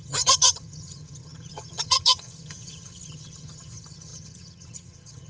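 Newborn goat kid bleating in two short bursts of high calls, about half a second in and again about two seconds in, over a steady low hum.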